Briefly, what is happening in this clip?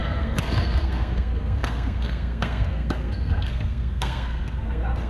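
Badminton rally on a wooden gym floor.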